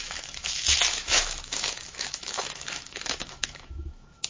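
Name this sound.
foil wrapper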